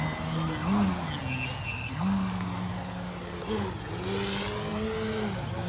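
Radio-controlled Ultimate AMR 60 aerobatic biplane's electric motor and propeller, its pitch rising and falling as the throttle changes during manoeuvres. About three and a half seconds in, the plane passes close with a whoosh.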